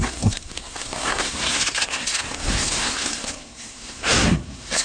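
Rustling handling noise with a heavy thump at the start and another about four and a half seconds in, then a short click.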